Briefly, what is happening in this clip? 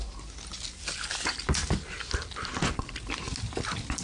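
Close-miked eating sounds: chewing a mouthful of Korean rice cake, with frequent clicks over a low steady hum.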